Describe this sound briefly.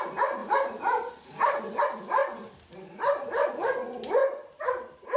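Golden retriever barking at a Roomba robot vacuum, in quick runs of short barks with a few short pauses.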